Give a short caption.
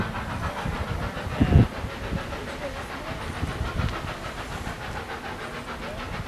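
Austerity 0-6-0 saddle tank steam locomotive drawing its train slowly toward the listener, with irregular low rumbles and thumps.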